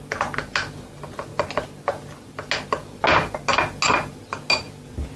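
Plastic spoons tapping and scraping against small glass bowls while stirring a thickening soap-and-salt slime mixture: irregular light clicks, with a few louder taps a little past halfway.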